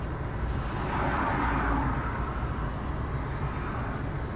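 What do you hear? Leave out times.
Background vehicle noise.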